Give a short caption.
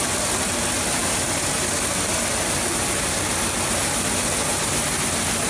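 Steady machinery noise in a Comté cheese dairy's vat room, where motor-driven stirring arms turn the milk in large copper vats. The noise is loud and even, with no breaks.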